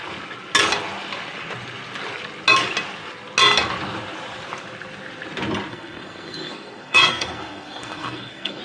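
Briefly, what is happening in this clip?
Metal spatula stirring chicken curry with tomato, capsicum and green chillies in a metal pan.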